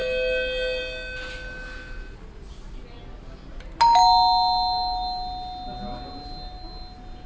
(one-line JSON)
{"title": "bensberg, overather straße, construction market, door bells", "date": "2009-07-06 01:55:00", "description": "soundmap nrw: social ambiences/ listen to the people in & outdoor topographic field recordings", "latitude": "50.96", "longitude": "7.19", "altitude": "190", "timezone": "Europe/Berlin"}